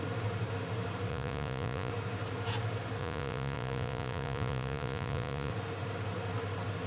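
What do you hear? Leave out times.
Steady, even hum of a kitchen fan running, with a few faint clinks of a fork against a stainless steel bowl.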